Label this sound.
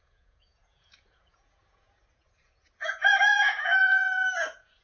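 rooster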